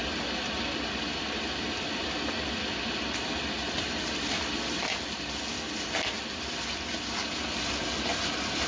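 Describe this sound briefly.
A plastic-gloved hand tossing vegetables with gochujang in a plastic bowl, over a steady background hum.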